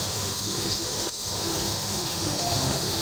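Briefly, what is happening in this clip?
Oil sizzling steadily in a hot frying pan as eggplant rings fry.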